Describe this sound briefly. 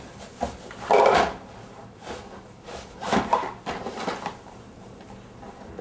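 Plastic DVD cases and toys clattering and knocking as a baby handles them on the floor. The knocks come irregularly.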